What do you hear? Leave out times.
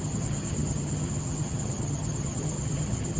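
Night insects trilling in one steady, high, fast-pulsing chorus, over a low rumble of background noise.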